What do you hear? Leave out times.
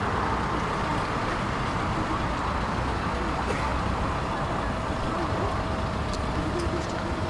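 Road traffic.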